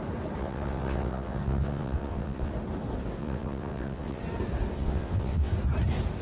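Wind buffeting an open-air microphone: a steady low rumble with several heavier gusts about five to six seconds in and one more near the end.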